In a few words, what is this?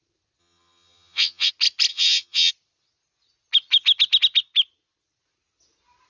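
bulbul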